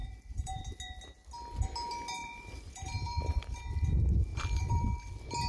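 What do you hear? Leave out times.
Bells worn by a herd of goats ringing irregularly as the goats walk and graze, several bells of different pitch clinking on and off, over bursts of low rumble.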